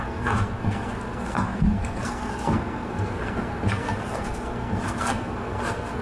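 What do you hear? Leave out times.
Fleshing tool scraping meat off the inside of a largemouth bass skin on a stainless steel table.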